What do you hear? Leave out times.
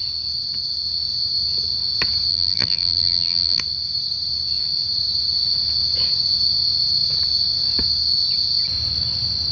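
Insects droning steadily at a high pitch.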